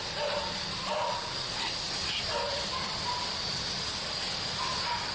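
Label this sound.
dog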